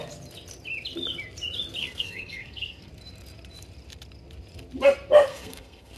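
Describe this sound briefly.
A dog barks in short groups of two or three, with a small bird singing a brief warbling phrase between the groups.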